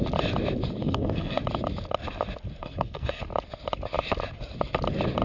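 A bicycle being wheeled along on grass: quick, irregular clicking and rattling, with the rear hub's freewheel ticking, over a low rumble of wind and handling on the microphone.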